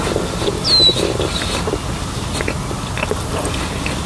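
Close-miked chewing of cauliflower-crust pizza: soft irregular mouth clicks and crackle. About a second in, a bird gives one short downslurred whistle.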